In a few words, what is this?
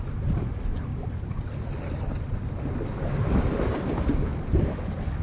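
wind and surf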